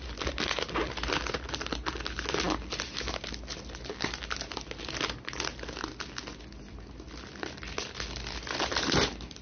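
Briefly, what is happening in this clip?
Crinkling and rustling of clear plastic wrap and paper as a small cardboard box is handled and unwrapped, irregular throughout.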